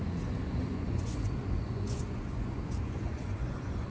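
Steady low outdoor rumble, with a few short crunches of footsteps on gravel.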